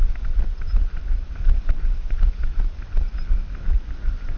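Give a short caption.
Running strides jolting a body-worn camera.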